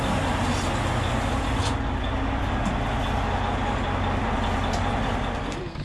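Charter boat's engine running steadily under way, a loud low drone that drops away near the end.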